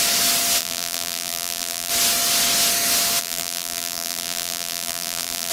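Steady, faint background hiss with a thin continuous tone running under it, and no distinct events.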